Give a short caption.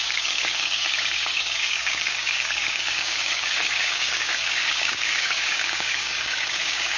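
Whole mackerel frying in hot canola oil in a pan.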